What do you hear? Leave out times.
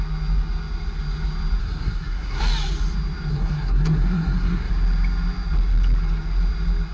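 Kawasaki ZX-6R's inline-four engine running steadily under way at moderate revs, picked up close by a camera mounted on the bike.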